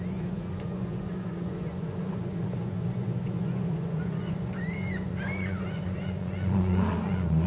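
Steady low engine hum, with birds calling over it in the second half: a few short chirps about four and a half seconds in, then a run of louder calls rising and falling in pitch near the end.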